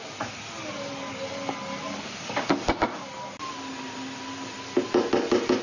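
Wooden dowels being driven into drilled holes in a pine bench rail with a mallet: three knocks about two and a half seconds in, then a quick run of about seven sharper knocks near the end. A steady hiss lies underneath.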